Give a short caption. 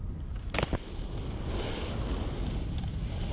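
Wind buffeting a moving camera's microphone as a snowboard slides over groomed snow.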